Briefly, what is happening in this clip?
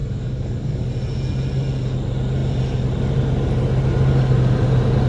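1991 Ford Aerostar minivan driving slowly up, its engine a steady low hum that grows louder as it approaches.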